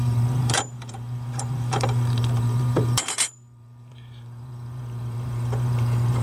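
A padlock being unlocked with its key and unhooked from a stainless steel bar: a few scattered metal clicks and clinks over a steady low hum. The hum cuts out about halfway through and fades back in.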